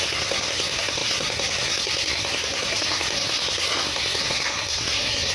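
Bandsaw mill running steadily with a fast, even knocking pulse over a low hum, its blade turning while no log is being cut. A single short knock sounds near the end.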